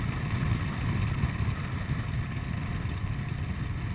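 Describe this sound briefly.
Honda Forza 125 scooter's single-cylinder engine running under way, mixed with wind rushing over the microphone.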